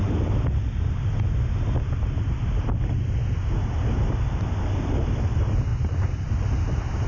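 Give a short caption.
Steady wind noise buffeting the microphone of a motorcycle rider's camera at riding speed in rain, a loud even rush that is heaviest in the low end.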